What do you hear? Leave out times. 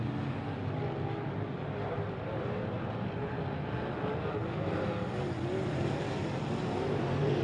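Dirt-track race cars' V8 engines running laps on a dirt oval, a continuous loud engine note that wavers in pitch as drivers get on and off the throttle through the turns.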